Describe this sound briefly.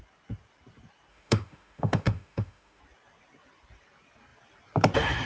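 Scattered clicks and taps of a computer keyboard and mouse, some in quick pairs.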